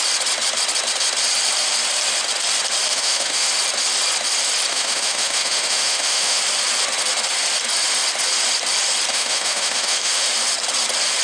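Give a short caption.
Anycubic Kossel delta 3D printer printing on tennis-ball vibration-absorbing feet: a steady high-pitched hiss and whine from the stepper motors and moving effector, with a few faint clicks.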